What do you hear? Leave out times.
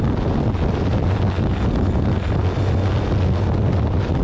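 Self-launching glider climbing under engine power. It opens with a steady engine-and-propeller hum inside the cockpit.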